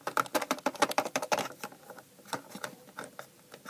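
Quick run of small plastic clicks and taps as a toy figure and a toy phone are handled on a plastic playset. A sharp click opens it; the clicks come thick for about two seconds, then thin out.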